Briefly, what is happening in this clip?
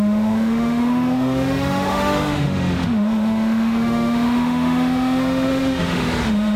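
Infiniti G35's 3.5-litre V6 through a straight-piped exhaust (catless test pipes, Z1 Y-pipe and Z1 catback), accelerating.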